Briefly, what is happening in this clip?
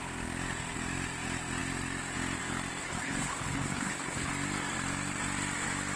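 Motorbike petrol engine on a homemade walk-behind hand tractor running steadily under load as it works through wet mud.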